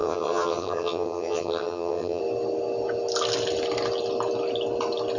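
Green agar jelly mixture with soaked sabja seeds poured from a bowl into small plastic bowls: liquid trickling and dripping, first into one bowl and again about three and a half seconds in into the second, over a steady low hum.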